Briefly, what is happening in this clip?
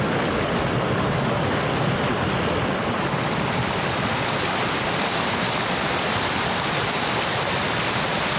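Rain-swollen forest creek rushing over small cascades: a steady rush of water.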